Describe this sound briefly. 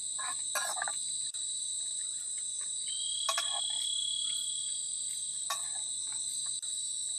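Steady chorus of forest insects such as crickets, shrilling at a constant high pitch.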